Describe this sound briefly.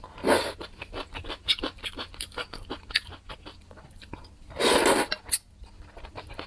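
Close-miked mouth sounds of eating thick noodles in a spicy sauce: continuous wet chewing with small crunches and clicks, broken by several louder slurps of noodles.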